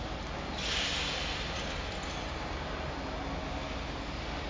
Charleroi, België - Scrap Metal Grapple
Crane grabbing scrap metal off of boat, into the factory hall